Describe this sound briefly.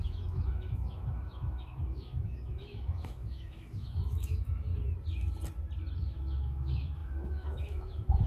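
Small birds chirping in many short, quick calls, over a low rumble of wind on the microphone, with a few soft knocks.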